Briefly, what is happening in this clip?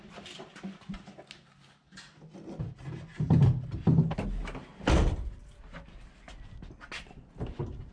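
Irregular wooden knocks and thumps from a plywood dresser and its panels being handled and set in place.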